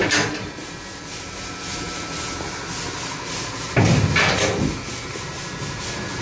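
Steel panel board door latch being worked by hand: a brief metallic scrape just after the start, then a louder rattle and clack of the sheet-metal door and latch about three and a half seconds in.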